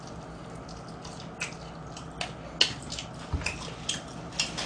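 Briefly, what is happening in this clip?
A person eating crispy fried chicken by hand, biting and chewing. The chewing gives irregular small crunches and clicks over a faint low hum.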